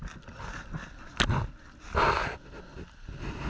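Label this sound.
water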